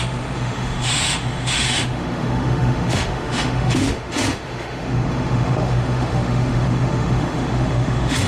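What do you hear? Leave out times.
Steady low machine hum.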